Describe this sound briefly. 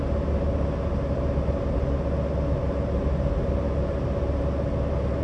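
Cabin sound of a New Flyer Xcelsior XD60 articulated diesel bus under way: a steady low drivetrain drone with a steady hum.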